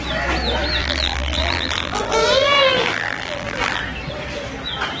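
A young goat kid bleats once, a single high call of about half a second about halfway through. Faint short high chirps come before and after it.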